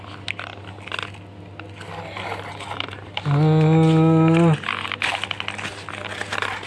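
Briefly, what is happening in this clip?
Plastic toy excavator bucket scraping and scooping loose soil, with faint crumbling and crunching of dirt.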